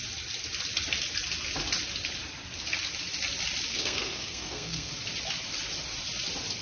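Water running from wall-mounted washing taps and splashing as people wash at them: a steady hiss with small irregular splashes.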